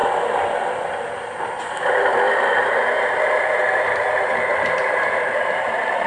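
Simulated diesel railcar engine running, played by a Zimo DCC sound decoder through the small speaker of a Dapol OO gauge GWR streamlined railcar as it moves along the track. The engine sound steps up in loudness about one and a half seconds in.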